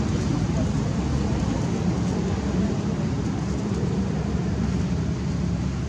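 Steady outdoor background noise: a continuous low rumble and hiss at an even level, with no distinct events standing out.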